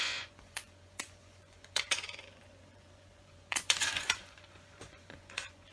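Small plastic LEGO pieces clicking and rattling against a tabletop as they are handled and set down: a rattle at the start, then a few separate clicks and a short run of clicking about three and a half seconds in.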